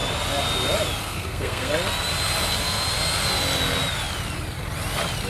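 Electric fillet knife running with a high-pitched whine that sags in pitch and climbs back twice while fish are being filleted.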